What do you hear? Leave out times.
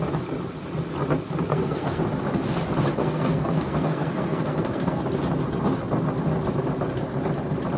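Hollander beater running: its bladed roll churning a slurry of cotton rag and harakeke pulp round the tub, a steady machine hum under a rapid, irregular thumping as the rag pieces go under the roll.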